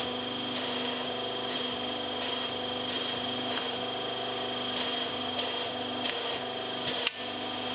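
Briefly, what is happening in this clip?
Hydraulic press running with a steady hum and a high whine as its ram crushes a thick stack of paper.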